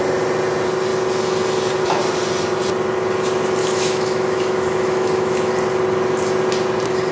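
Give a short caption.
Hand tools knocking and clinking on the motorcycle's metal parts, a dozen or so separate strikes.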